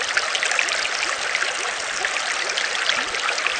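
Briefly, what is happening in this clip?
Aquarium air bubbles bubbling steadily: an even, unbroken stream of many tiny bubble pops.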